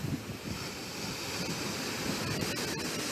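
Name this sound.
sea waves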